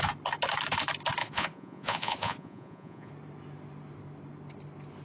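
Typing on a computer keyboard: a quick run of keystrokes that stops about two and a half seconds in.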